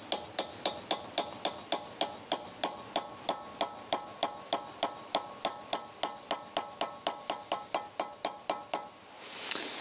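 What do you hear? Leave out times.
Hammer tapping an 11 mm socket to drive a new valve stem seal down over a valve guide on a BMW M20 cylinder head until it is fully seated.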